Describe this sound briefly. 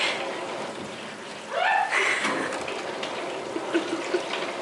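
Water running through household plumbing pipes, a steady rushing hiss.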